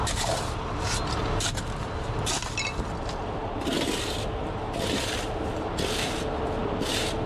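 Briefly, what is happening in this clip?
Heavy diesel rotator tow truck running steadily with a constant whine, under many sharp metal clanks and scrapes throughout.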